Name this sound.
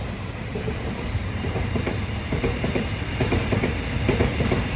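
freight train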